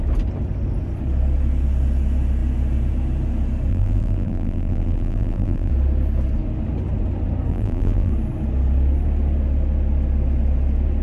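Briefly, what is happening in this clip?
Doosan DX55 mini excavator's diesel engine running under digging load. Its low drone swells and dips as the hydraulics work the boom and bucket.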